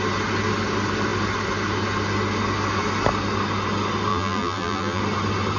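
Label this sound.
washing machine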